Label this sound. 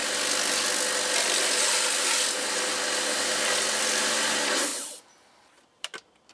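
power drill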